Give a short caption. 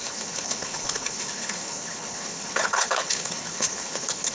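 A thin aluminium sheet being worked on an English wheel, shaping a grill-shell panel. Light clicks and ticks come from the sheet as it is rolled back and forth between the wheels.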